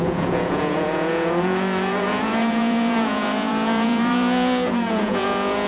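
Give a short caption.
Alfa Romeo Alfasud race car's flat-four engine at racing speed, heard from on the car. The revs climb and drop again and again through gear changes and corners, with a few short high squeals.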